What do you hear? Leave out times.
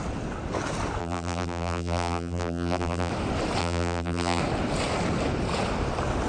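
Water rushing and splashing along the hull of a sailing yacht under way, with wind buffeting the microphone, and a few brief louder splashes.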